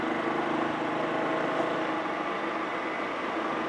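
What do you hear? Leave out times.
Engine of the vehicle carrying the camera running as it drives along the street, with road and wind noise.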